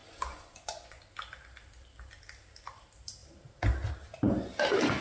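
Small plastic clicks and knocks as the plastic paint cup and lid of an electric paint spray gun are handled and fitted, with louder handling noise about four seconds in and near the end.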